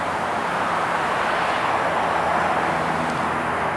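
Road traffic noise of a vehicle going by: its tyre and engine noise swells a little towards the middle, then eases off.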